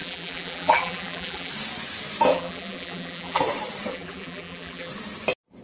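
Chopped vegetables and spices sizzling in a steel kadhai, with three short metal spatula scrapes against the pan. The sizzle cuts off suddenly near the end.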